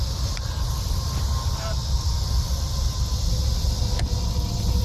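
Steady high chorus of insects with a low rumble underneath, broken by two sharp clicks, one near the start and one about four seconds in.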